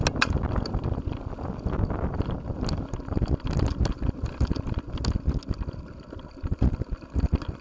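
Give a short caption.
Mountain bike rolling over a rough trail, with a steady run of clicks and knocks from the rattling bike.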